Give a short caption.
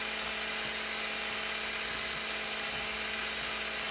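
Mueller electric hand blender with a whisk attachment running steadily at one speed, whipping a thin melted shea butter mixture in a stainless steel bowl: an even, high motor whir that doesn't change.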